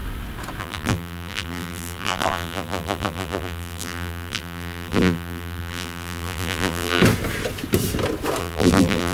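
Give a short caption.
Screws and a screwdriver clicking against the sheet-steel case of a Harman Kardon HS500 home theater unit as the back-panel screws are taken out: irregular sharp metallic clicks and small knocks.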